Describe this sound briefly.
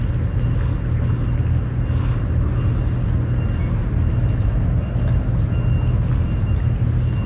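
Steady low engine drone running throughout.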